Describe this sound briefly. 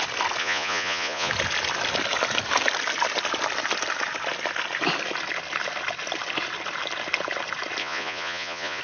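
Water pouring steadily from the open end of a PVC pipe and splashing into a shallow puddle: the continuous outflow of a siphon system drawing water from a river.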